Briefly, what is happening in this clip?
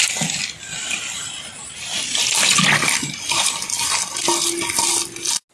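A hand mixing a wet chilli-powder spice paste on a steel plate: squelching and scraping against the metal in irregular strokes.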